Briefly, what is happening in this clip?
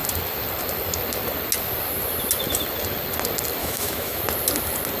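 Wood campfire crackling, with sharp pops scattered throughout and light metallic clinks from the grill rack.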